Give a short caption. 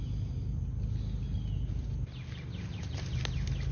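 Outdoor ambience: a steady high insect drone over a low rumble.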